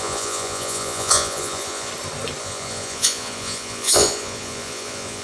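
Three short, sharp clinks of metal cutlery, a fork against a steel saucepan and a knife and fork on a plate, the first about a second in and the last and loudest just past four seconds, over a faint steady hum.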